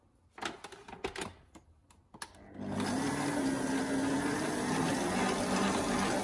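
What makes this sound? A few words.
stand mixer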